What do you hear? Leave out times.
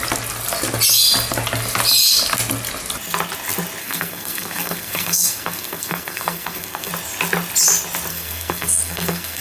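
Chopsticks stirring sticky minced-chicken siomai filling in a stainless steel bowl.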